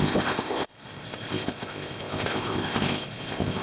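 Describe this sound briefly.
Water rushing along a sailing yacht's hull under way, with wind on the microphone and splashing as a hooked fish is gaffed alongside.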